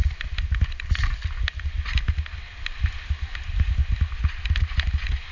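Mountain bike riding fast down a rough dirt downhill trail: a steady low rumble of wind and vibration on the camera's microphone, with rapid clattering knocks and rattles as the bike runs over bumps and roots.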